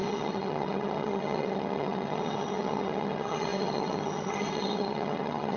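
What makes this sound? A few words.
diesel locomotive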